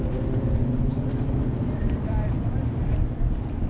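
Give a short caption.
Steady low drone of road traffic and riding noise.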